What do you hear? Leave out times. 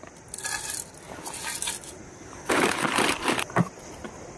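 A plastic noodle packet crinkling and rustling, with crackling snaps as dry noodles are broken into a metal cooking pot.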